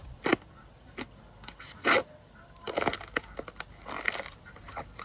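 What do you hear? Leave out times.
Short-handled hoe chopping into the base of fresh bamboo shoots and the soil around them.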